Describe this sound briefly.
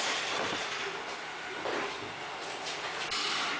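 Steel kart lift trolley and go-kart chassis clattering and scraping as the kart is tipped and lifted off the trolley by hand. A sharp knock.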